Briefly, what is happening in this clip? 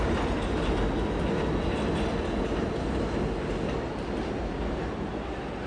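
R160 subway train running on elevated track: steady wheel-on-rail noise with faint clicks and a thin steady whine.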